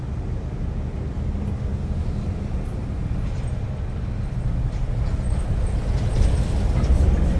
Binckhorst, Laak, The Netherlands - Cranes and ship
Cranes uploading gravel to a ship, harbour ambience, various workshops and vehicles on the background.
4 track (AB+XY) recording (dpa4060 + AT8022 into Roland R-44).
Binckhorst Mapping Project.